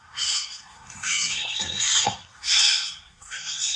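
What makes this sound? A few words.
animal call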